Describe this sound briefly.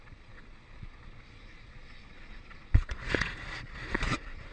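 Mountain bike riding a dirt singletrack trail: steady wind buffeting the microphone, with the bike rattling and clicking over the rough ground.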